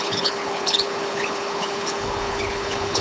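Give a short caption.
Intex inflatable bubble spa running: a steady hum from its motor over the hiss of bubbling water, with small birds chirping on and off.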